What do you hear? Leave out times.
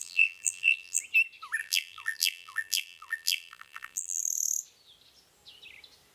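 Birds chirping and singing: a run of quick repeated notes.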